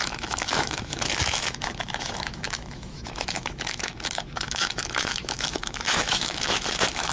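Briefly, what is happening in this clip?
Plastic trading-card pack wrappers crinkling and tearing open in the hands, in irregular bursts with short pauses between them.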